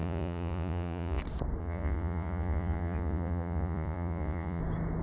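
Steady, unbroken rushing noise of the Iguaçu Falls waterfalls, with a single short click about one and a half seconds in.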